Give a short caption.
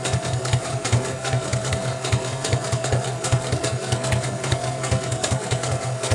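Brother electric sewing machine running steadily at speed, the needle stitching in a fast, even rattle over a steady motor hum.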